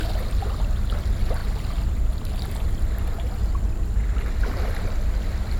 南寮漁港, North Dist., Hsinchu City - tide
In the fishing port, tide, Binaural recordings, Sony PCM D100+ Soundman OKM II
North District, Hsinchu City, Taiwan